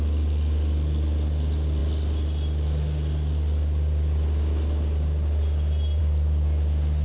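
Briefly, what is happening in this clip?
Passenger train moving slowly past along a station platform: a steady low rumble and drone of the coaches and the generator car.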